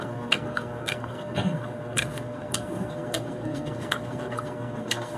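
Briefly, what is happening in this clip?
Close-up chewing of crunchy unripe green mango.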